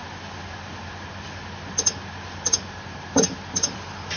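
Computer mouse buttons clicking: about five quick press-and-release double clicks in the second half, one of them heavier.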